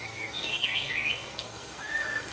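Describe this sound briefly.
Several small birds calling in the forest.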